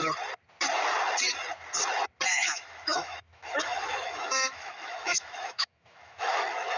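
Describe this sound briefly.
Spirit box sweeping through radio stations.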